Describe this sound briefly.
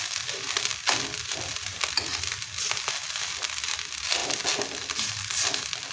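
Fried rice sizzling and crackling in a wok over a gas flame, a steady fine crackle.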